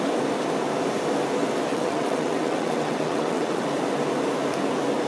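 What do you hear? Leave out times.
Steady cabin noise of an Airbus A320 in flight after takeoff: its jet engines and the air rushing past the fuselage make an even, unchanging rush.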